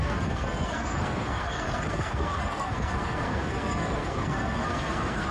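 Steady low rumble of a heavy vehicle's engine running, with no sharp events.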